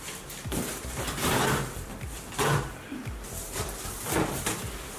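A cardboard shipping box being cut open with a box cutter and its flaps pulled back: a few separate scraping, rustling strokes of cardboard, the sharpest about two and a half seconds in.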